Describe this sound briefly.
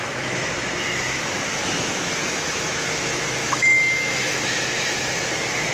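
Steady machinery noise of a large industrial shed, an even hum and hiss with no clear rhythm.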